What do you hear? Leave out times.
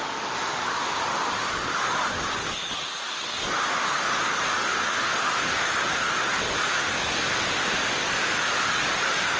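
Steady, loud rush of airflow and engine noise picked up by a camera riding on an aircraft's wing in flight.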